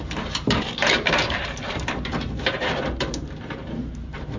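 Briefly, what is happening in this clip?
Wiring harnesses being pulled up out through the top of a Weil-McLain Ultra boiler cabinet: wires and plugs scraping and rustling against the cabinet, with scattered clicks and knocks, over a steady low hum.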